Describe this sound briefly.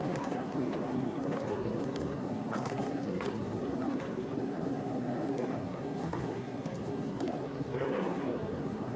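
Kayak paddle dipping into calm water, with swishing and dripping and scattered small clicks.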